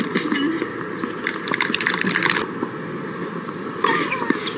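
Tennis ball knocking against rackets and the hard court, a few sharp knocks scattered through, a cluster about two seconds in and the loudest just before the end, over a steady outdoor hiss.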